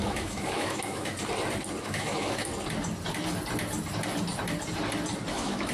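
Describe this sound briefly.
Spring-making machinery running, with a rapid, continuous clicking and clatter over a steady hum.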